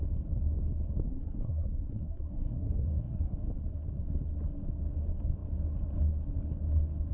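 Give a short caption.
Wind buffeting the microphone of a bicycle-mounted camera while riding, a steady low rumble with tyre noise from the road surface.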